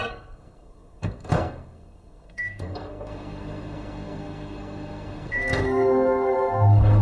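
Microwave oven in use: clicks as the load goes in, then the door shut with a sharp knock about one and a half seconds in and a short button beep. The oven runs with a steady hum. Near the end the hum gives way to a held chord of steady tones and a strong low hum as the door is opened again.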